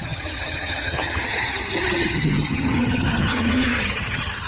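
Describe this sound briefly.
Small kids' dirt bike's motor whining as it rides.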